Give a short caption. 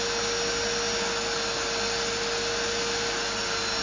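Henry cylinder vacuum cleaner running steadily, with a constant whine over its rushing suction as the nozzle is worked over carpet.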